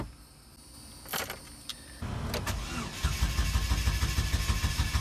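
Chevy Cobalt being cranked on the starter after a click, with a fast, even chugging that begins about three seconds in. The engine does not catch, because the newly replaced fuel pump and lines are still full of air and have to prime.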